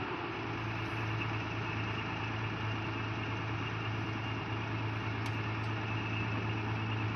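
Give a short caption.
Combine harvester with its straw-chopping (bhusa-making) unit running steadily: a dense, continuous machinery drone while chopped wheat straw is blown out of the discharge chute.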